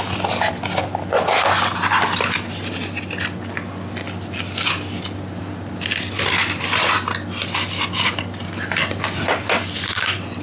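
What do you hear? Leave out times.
Crinkling and rustling of packaging handled close to the microphone: a foil chip pouch and thin disposable plastic gloves.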